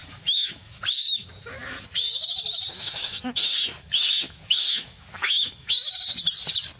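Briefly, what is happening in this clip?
Infant macaque screaming in distress.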